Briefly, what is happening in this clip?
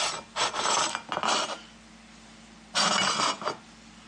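Kitchen things being handled on a counter: rubbing and scraping sounds a few times.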